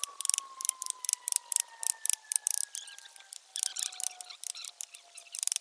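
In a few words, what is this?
chisel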